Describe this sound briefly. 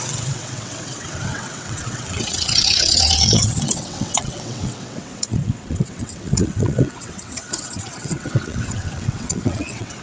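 A bike rattling and clattering as it is ridden over rough ground.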